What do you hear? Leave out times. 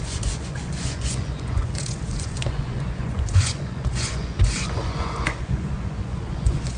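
Hand-held paint applicator rubbed in short, quick strokes over a paper tag, spreading acrylic paint: a faint scuffing that comes in several short runs with pauses between.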